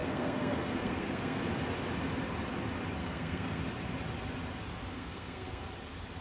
Gare d'Aix les Bains-Le Revard, Pl. de la Gare, Aix-les-Bains, France - Gare Aix-les-bains
Sur le quai de la gare d'Aix-les-bains arrivée du TER .